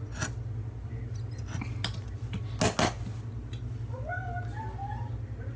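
Two sharp plastic clicks a fraction of a second apart, about two and a half seconds in, from handling a baby lotion bottle, over a steady low hum. A short high, rising call follows about a second later.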